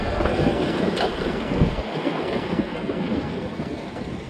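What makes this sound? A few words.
wind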